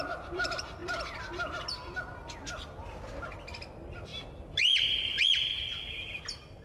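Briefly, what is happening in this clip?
Animal calls.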